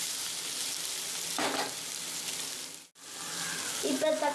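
Sliced onions and tomatoes, already softened, sizzling in hot oil in a nonstick wok as they are stirred with a wooden spatula, with one louder scrape of the spatula about one and a half seconds in. The sizzle cuts out for a moment just after three seconds in.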